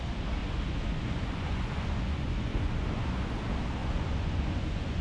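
Wind rushing over the microphone of a camera on a moving bicycle: a steady, loud low rumble.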